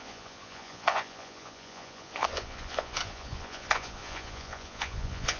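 Scattered sharp clicks and taps, about six in all, as small parts are handled and fitted by hand to a Briggs & Stratton Quantum small engine, with a low rumble at times.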